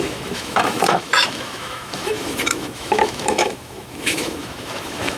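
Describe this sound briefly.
A handful of light metallic clinks and knocks, spaced irregularly, from hand work on a timber girder and its hardware, some of them briefly ringing.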